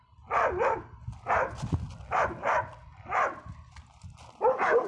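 A dog barking repeatedly: about nine loud barks, mostly in quick pairs.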